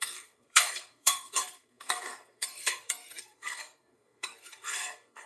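A cooking utensil scraping and knocking against a steel pot and a plate as stir-fried vegetables are scooped out. About a dozen short scrapes and clatters come in quick, uneven succession, the loudest about half a second in.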